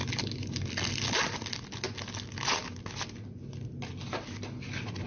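Wax-paper wrapper of a football card pack being torn open and crinkled by hand, with two sharp rips about a second and a half apart amid lighter crackling.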